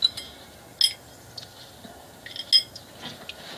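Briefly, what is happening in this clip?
Sharp metallic clinks of small steel bolts and hand tools knocking together, about five separate clinks, each with a short high ring.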